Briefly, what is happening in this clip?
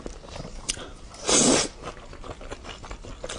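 A woman slurping wide flat noodles (mianpi) in chili sauce and chewing them wetly.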